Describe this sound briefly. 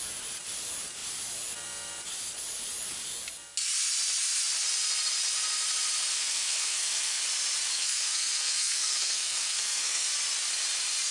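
Belt grinder grinding a steel kunai blade: the abrasive belt hisses and rasps on the steel.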